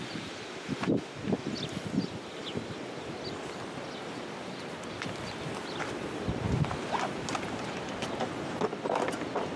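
Irregular metal knocks and clanks from a rail draisine's hand-worked lever mechanism being operated. The loudest knock comes about a second in, and a quick run of knocks comes near the end, over a steady outdoor noise bed.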